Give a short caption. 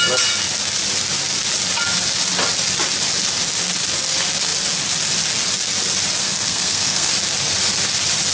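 Two smashed beef burger patties sizzling on a hot flat-top griddle: a steady frying hiss.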